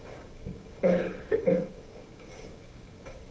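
A person coughing: one loud cough about half a second in, followed quickly by two shorter coughs.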